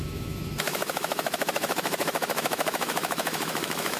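Light helicopter's main rotor running close by, a rapid even chop of blade slap. A low rumble cuts off about half a second in, where the chopping begins.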